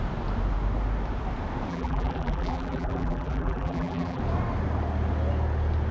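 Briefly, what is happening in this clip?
Street traffic heard from a moving bicycle, with a steady low rumble at the microphone.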